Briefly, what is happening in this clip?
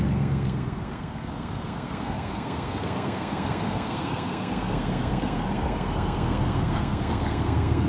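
Road traffic circling a roundabout: car and truck engines humming and rising and falling as vehicles pass, with tyre noise.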